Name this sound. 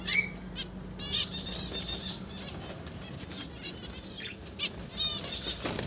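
zebra finch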